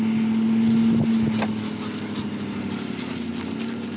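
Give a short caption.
Chevrolet Suburban's engine running at low speed under load as it tows a heavy wooden chicken coop on shed-dolly wheels.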